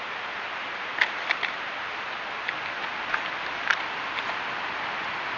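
Steady trail-camera hiss with a scatter of sharp clicks from about half a second in, as a sparrow pecks through sunflower seed and cracked corn on a tray feeder. A few short, very high chirps come between one and a half and four and a half seconds in.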